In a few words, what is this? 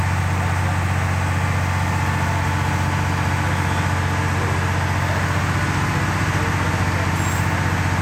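wheel loader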